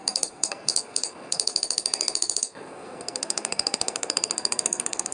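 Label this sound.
engraving tool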